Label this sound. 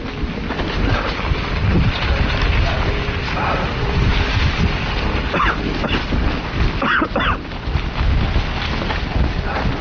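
mountain bike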